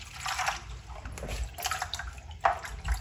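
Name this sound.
pouring water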